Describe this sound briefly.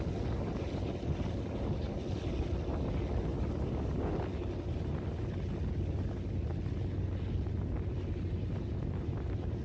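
TCDD DE 24000 diesel-electric locomotive's engine running steadily as it pulls the train, heard from an open coach window, with the rumble of the wheels on the rails and some wind.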